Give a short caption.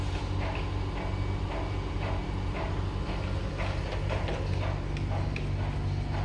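Machinery running with a steady low hum, while irregular metal clicks and knocks come from a hydraulic torque wrench being handled and seated onto a large structural bolt's nut.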